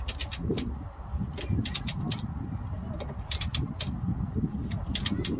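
A hand socket ratchet clicking in short runs of quick metallic clicks as the freed nut is spun off the anti-roll bar drop link stud, over a low steady rumble.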